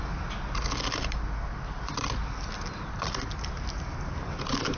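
A knife cutting and scraping along the hard, scaly skin of a longnose gar in about five short strokes at uneven intervals, separating the tough skin from the meat.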